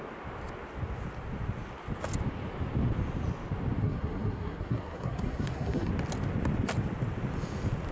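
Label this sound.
wind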